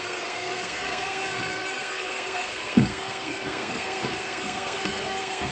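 Steady hum of a small motor running, with one sharp knock about three seconds in.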